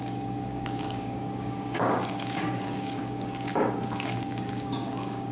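Hand mixing thick flour-and-curd batter in a glass bowl, with two sharp knocks against the bowl about two seconds apart, over a steady low hum.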